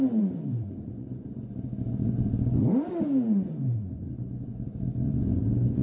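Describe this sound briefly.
Suzuki GSX-S1000's inline-four engine through a Lextek MP4 aftermarket silencer, idling and revved repeatedly.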